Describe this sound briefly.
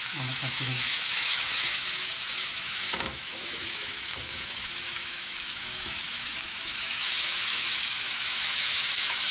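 Diced pancetta and vegetables sizzling in oil in a nonstick frying pan, with a spatula stirring and tossing them and the odd knock or scrape against the pan.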